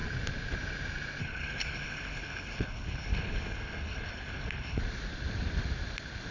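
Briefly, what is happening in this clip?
Heavy storm surf breaking on a rocky shore.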